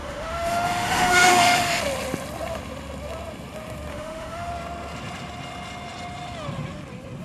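Radio-controlled speedboat's motor whining at high revs, its pitch wavering up and down with the throttle. Around one and a half seconds in it grows loud with a rushing hiss, then settles back to a steady whine.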